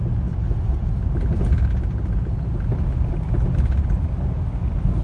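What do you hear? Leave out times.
Cabin noise of an Italo high-speed train running at speed, heard from inside the carriage: a steady low rumble.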